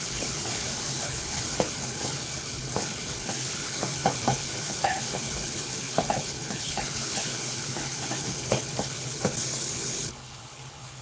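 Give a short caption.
Chopped onions and tomatoes sizzling as they fry in an aluminium pot, stirred with a wooden spoon that scrapes and knocks against the pot.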